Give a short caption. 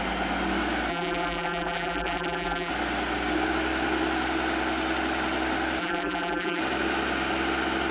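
Small narrow-gauge diesel locomotive's engine running as it moves slowly with a coach.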